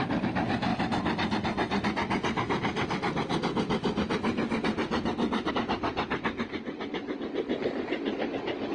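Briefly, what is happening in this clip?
Steam locomotive pulling a passenger train, chuffing in a fast, even rhythm over the rumble of the coaches on the rails.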